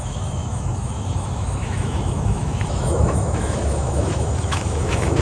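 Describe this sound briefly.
Insects chirping steadily, a faint high trill, over a low steady rumble.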